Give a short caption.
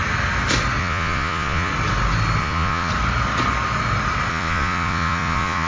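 Kalley robot vacuum running on a laminate floor, a steady whirring hum with an even whine, broken by a few sharp clicks.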